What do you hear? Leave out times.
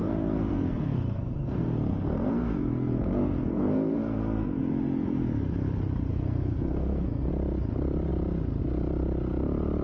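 Yamaha YZ450F four-stroke single-cylinder motocross engine, heard close up on board, revving hard and falling off over and over as the bike is ridden around a dirt track, its pitch climbing and dropping with throttle and gear changes.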